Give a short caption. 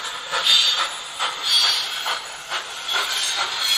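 Gauge 1 model of a Prussian T3 (class 89) steam tank locomotive running under its ESU LokSound 5 sound decoder.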